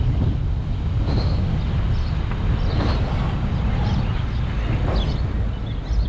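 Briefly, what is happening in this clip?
A truck driving at road speed: a steady low rumble of engine and tyres on the road, with wind noise.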